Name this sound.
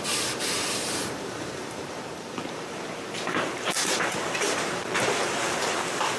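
rag rubbing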